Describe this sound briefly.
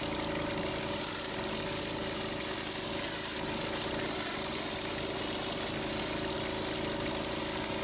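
Gas-engine pressure washer running steadily at constant speed, with the hiss of high-pressure water from a rotary surface cleaner working across concrete.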